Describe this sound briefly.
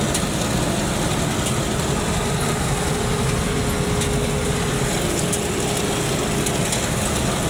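Combine harvester running while cutting crop, heard from inside the cab: a loud, steady engine and machinery din with a faint steady hum.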